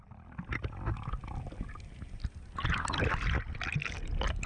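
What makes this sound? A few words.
water splash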